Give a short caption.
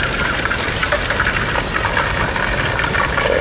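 Hot cooking water pouring and trickling out of a tilted clay pot of boiled cabbage into a metal strainer as the pieces are drained.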